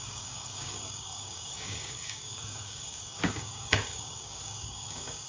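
Two light knocks about half a second apart as a ceramic plate of fruit is handled on a wooden table, over a faint steady high-pitched hiss.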